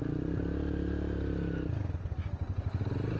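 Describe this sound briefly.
Motorcycle engine running at low speed with a pulsing exhaust note.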